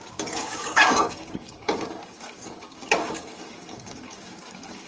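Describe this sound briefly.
Metal spatula scraping and knocking against a metal pan as chicken pieces in sauce are stirred, over a steady sizzle from the pan.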